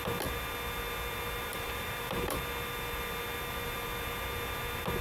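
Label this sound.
computer mouse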